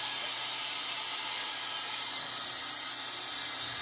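Steady, high-pitched whir and hiss of running machinery.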